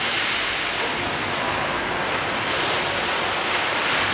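Steady hiss of an electric welding arc at the torch of a wall-climbing welding robot as it runs a seam on a steel wall.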